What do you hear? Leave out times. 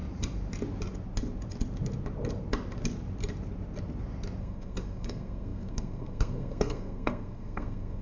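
Hand hex driver tightening screws into metal brackets on an aluminium extrusion rail: scattered light metallic clicks and ticks as the tool turns and the parts shift.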